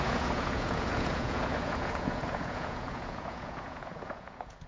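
Pickup truck pulling away, its engine and tyre noise fading steadily into the distance, with a few faint crunches.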